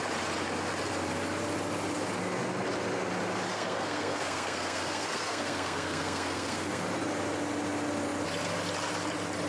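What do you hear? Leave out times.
Caterpillar hydraulic excavator's diesel engine running steadily under load while it demolishes a brick wall.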